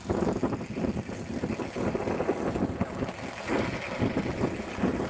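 Radio-controlled J3 Cub model airplane on skis taxiing after landing, its motor and propeller running steadily.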